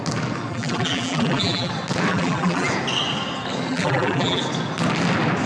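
A basketball bouncing on a hardwood gym floor as it is dribbled, with a series of sharp bounces. Short high squeaks from sneakers on the court come in between, in a large gym.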